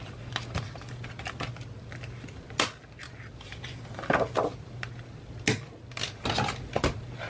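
Metal rings of a ring-binder planner clicking: three sharp snaps, with paper pages rustling as they are turned and pulled free of the rings.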